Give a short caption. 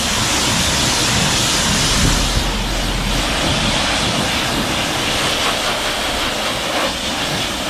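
Steady loud hiss of a pressure washer spraying water.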